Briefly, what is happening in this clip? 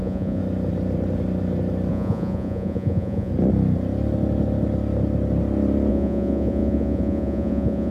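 Motorcycle engine and exhaust running under way as the bike is ridden.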